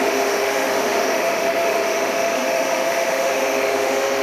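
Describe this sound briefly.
Mini rice mill machine running steadily while hulling paddy: a constant machine whine with several steady tones over the rushing of grain and husk passing through it.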